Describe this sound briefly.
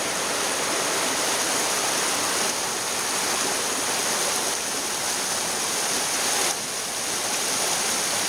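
Shallow mountain creek rushing over rocks in small rapids, a loud, steady wash of water close by.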